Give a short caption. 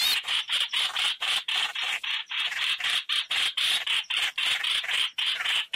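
Red-whiskered bulbuls giving agitated fighting calls.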